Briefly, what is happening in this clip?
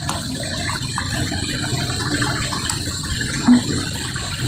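A plastic water bottle being handled, with soft crinkles and clicks and a little water moving inside it, over a steady high-pitched whine.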